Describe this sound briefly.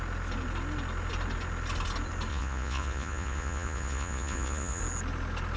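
Land Rover Defender TD5's five-cylinder turbo-diesel engine running, a steady low drone with a few light clicks.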